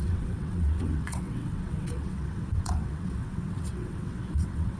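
Homemade foam slime squeezed and pressed with fingertips on a wooden table: faint handling noise with a few sharp clicks, the two clearest about a second and a half apart.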